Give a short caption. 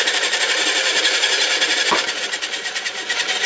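Small electric pottery wheel running at speed, spinning a paint-covered vinyl record, with a fast even buzz.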